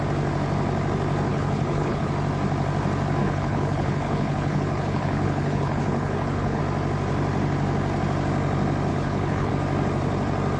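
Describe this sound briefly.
1962 Nuffield 460 tractor's four-cylinder diesel engine running steadily under load, driving an offset topper mowing grass.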